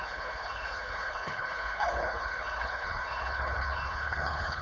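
RC model truck's sound module playing a reversing beeper, a row of short high beeps, over a simulated diesel engine that grows louder in the second half.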